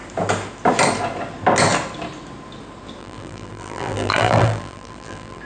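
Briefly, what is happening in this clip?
Kitchen clatter: a handful of knocks and short scrapes of utensils and dishes.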